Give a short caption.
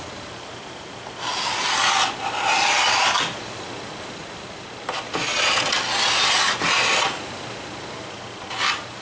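White chalk scratching across a chalkboard in drawing strokes.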